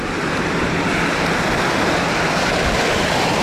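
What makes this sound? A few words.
surf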